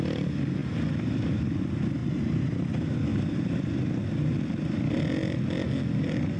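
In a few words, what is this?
motorcycle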